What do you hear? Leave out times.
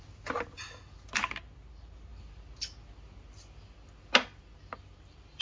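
Wooden Khmer chess pieces knocking down onto a wooden board and into a wooden tray: about six separate sharp clacks.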